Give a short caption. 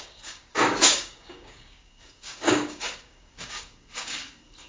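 Several loud knocks and clatters of tools against metal during engine teardown work.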